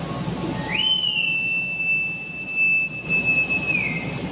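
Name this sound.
train horn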